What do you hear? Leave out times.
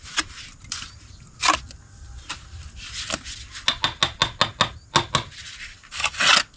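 Irregular scraping, clicking and tapping of hand work.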